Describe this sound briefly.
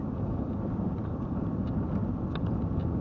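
Steady rolling rumble of a human-powered velomobile on asphalt, picked up through its fibreglass body shell, with scattered light clicks and rattles.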